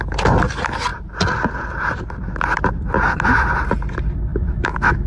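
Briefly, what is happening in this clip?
Scraping and rustling handling noises broken up by many short, sharp clicks at uneven intervals.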